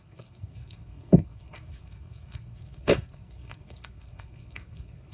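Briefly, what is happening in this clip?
Chihuahua licking a person's face: faint, quick wet licking and smacking sounds.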